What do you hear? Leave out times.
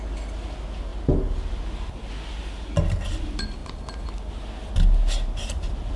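Salt trickling into an empty copper saucepan, a few grains ticking on the metal.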